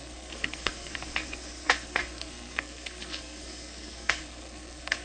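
Light, irregular clicks and taps as hands press and smooth thin wing material flat against a glass table top, about ten in all, the loudest about two and four seconds in.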